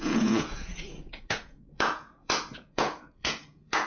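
A person clapping hands in slow, evenly spaced claps, about two a second and seven in all, after a short burst of laughter at the start.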